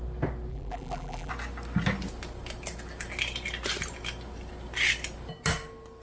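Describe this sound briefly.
Kitchen handling sounds: scattered sharp clicks and knocks as the refrigerator is opened and its containers are handled, over a low steady hum.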